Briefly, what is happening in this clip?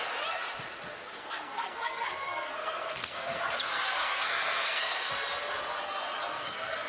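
Sneakers squeaking on a hardwood volleyball court during a rally, over steady crowd chatter.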